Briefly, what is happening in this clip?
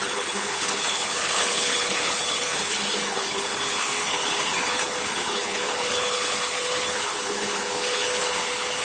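Upright vacuum cleaner running on carpet, its motor whining steadily.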